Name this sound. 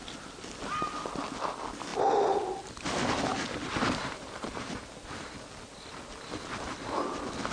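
breathing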